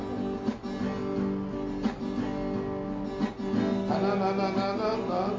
Prague, Czech Republic - the gipsy on stairs to heaven
older man playing on guitar and sing
Praha, Czech Republic, 1 June 2015